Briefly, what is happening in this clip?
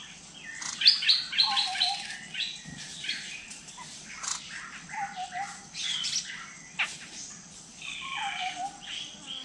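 Several forest birds calling together.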